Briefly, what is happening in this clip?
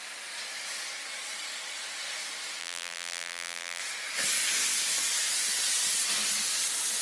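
Oxy-fuel cutting torch of a Victor DC2400 duplicator hissing steadily as it burns through 4-inch-thick plate.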